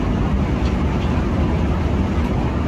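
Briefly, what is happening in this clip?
Heavy rain: a steady, loud rush of noise with a low rumble beneath it.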